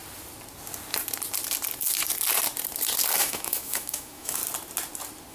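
Foil trading-card booster pack crinkling in the hands as it is torn open, a flurry of sharp crackles that is loudest about three seconds in.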